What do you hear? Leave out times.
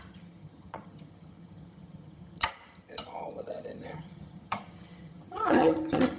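Metal fork clinking and scraping against a plastic measuring cup and a glass baking dish as a cream-and-egg mixture is worked out of the cup and stirred over sliced zucchini: a dozen or so sharp, irregular clicks.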